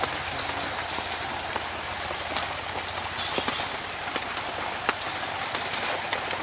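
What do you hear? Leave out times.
Light rain falling steadily.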